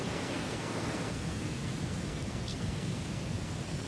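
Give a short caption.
Heavy ocean surf breaking and churning as a steady rush of white water.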